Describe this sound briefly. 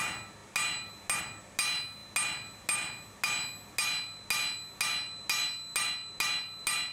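Blacksmith's hammer striking hot steel on an anvil, each blow with a metallic ring.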